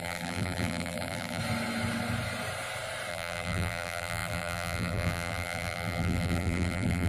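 A heavy vehicle's engine running, under a steady hiss of wind or machine noise, with uneven low rumbles.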